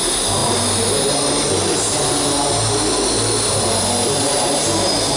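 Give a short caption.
Steady, even roar and hiss while a TIG welding arc burns on a pipe joint, with no breaks or starts.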